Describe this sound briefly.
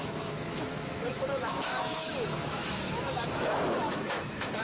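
Busy street background.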